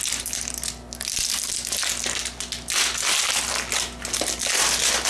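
Packaging crinkling and crackling as new wheelchair armrest pads are handled, in irregular bursts that grow louder and denser about two and a half seconds in.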